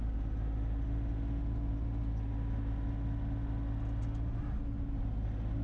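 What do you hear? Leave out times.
Bobcat E42 mini excavator's diesel engine running steadily under work, a constant loud drone.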